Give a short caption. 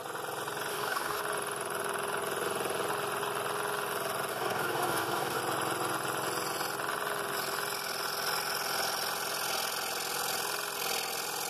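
Scroll saw running, its reciprocating blade cutting an internal curve in half-inch walnut.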